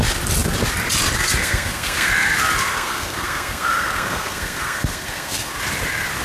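Crows cawing over and over in the background, with a few low thumps right at the start.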